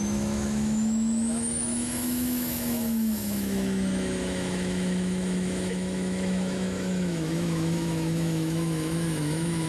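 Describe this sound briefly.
Pulling truck's diesel engine at full throttle under the sled's load.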